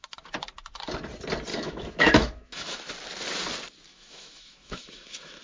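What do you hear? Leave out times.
Plastic trash bag rustling and crinkling as litter is picked up and dropped into it, with irregular handling clicks and knocks.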